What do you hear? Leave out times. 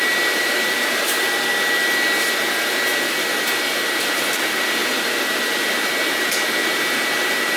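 Electric angle grinder spinning up and running steadily, a high whine over a hissing rush.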